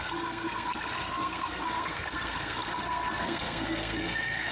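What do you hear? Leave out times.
Farm tractor engine running steadily, with a few knocks.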